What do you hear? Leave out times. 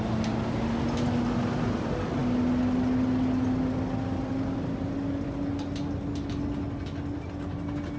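Peterbilt semi-truck.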